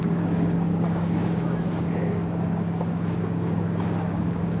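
Steady low drone of a boat engine, one constant hum under the rush of wind on the microphone.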